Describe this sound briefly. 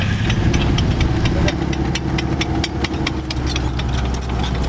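T-34-85 tank's V-12 diesel engine running as the tank drives past close by.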